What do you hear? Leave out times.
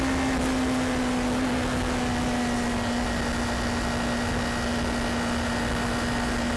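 Kawasaki Ninja 400 parallel-twin engine pulling steadily at highway speed, loud over heavy wind noise on the microphone.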